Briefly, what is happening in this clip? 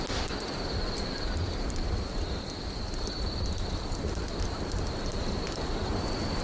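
Wood fire crackling.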